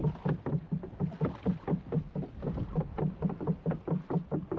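A small engine chugging steadily at about five or six beats a second, with water splashing as a mesh bag is dipped and shaken at the side of the boat.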